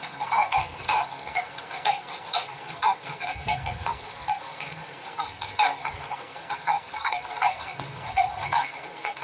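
Frying in a steel kadhai: oil with ginger-garlic paste and bay leaves crackling and popping irregularly, a few pops a second, while a metal spatula stirs against the pan.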